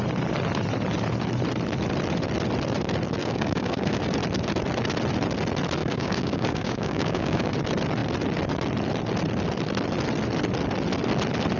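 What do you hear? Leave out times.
Heavy wind rushing over the microphone of a KTM 1290 Super Adventure ridden at steady road speed.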